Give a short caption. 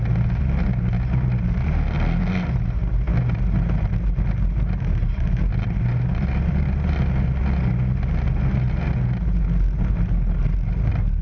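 ATV engine running steadily as the quad crawls over rocky trail.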